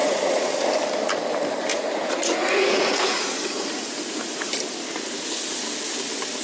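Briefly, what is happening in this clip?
Diced tomatoes and onions sizzling on a hot black steel disc, with a spatula scraping and tapping the metal every so often.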